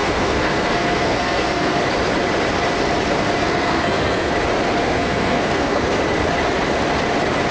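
Steady roar of an An-12 transport's four turboprop engines and the rushing slipstream at its open rear ramp, with two steady whining tones running through it.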